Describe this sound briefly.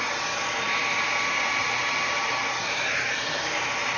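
Revlon handheld hair dryer running steadily, blowing wet acrylic pour paint across a canvas. A thin steady whine sits over the rush of air, which shifts briefly a few times as the dryer is moved about.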